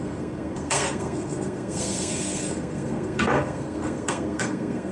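Light clicks and clinks of small hairdressing tools being handled on a glass tabletop: one about a second in, a louder one about three and a half seconds in, and fainter ticks after. A brief soft rustle comes about two seconds in.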